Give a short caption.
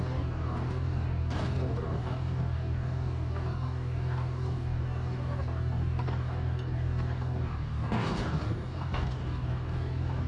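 Caterpillar D3 dozer's diesel engine running.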